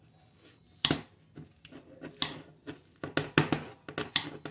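Wire potato masher pressed down through boiled potatoes, knocking against the bottom of a metal pot: irregular knocks, one about a second in, then coming more often, roughly two a second, near the end.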